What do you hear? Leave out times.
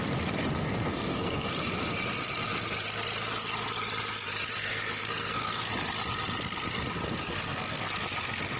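The 125 hp engine of a tractor-based trenching machine runs under load as the digger cuts a trench about 3 ft deep.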